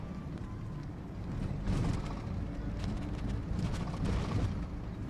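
Low rumble of a moving bus heard from inside the cabin, with a few knocks and rattles, the loudest about one and a half seconds in.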